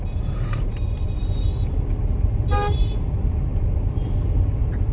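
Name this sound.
car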